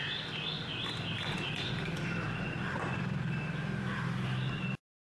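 A knife cutting a block of butter and butter pieces dropping into a mixing bowl on a kitchen scale: a few light knocks and taps over a steady low hum and a faint repeated high chirp. The sound cuts off abruptly near the end.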